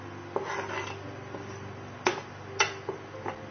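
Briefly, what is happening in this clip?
Kitchen utensil clatter.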